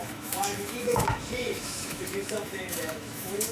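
Football trading cards being handled and laid down on a table: light taps and slides of card stock, with two sharper taps a little over half a second in.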